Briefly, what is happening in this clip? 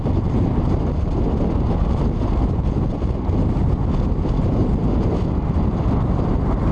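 Steady, loud rush of wind and road noise from a car driving at highway speed, heard through a camera mounted outside on the hood, with the wind buffeting the microphone.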